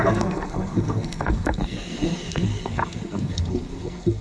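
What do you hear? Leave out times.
Scuba regulator breathing underwater.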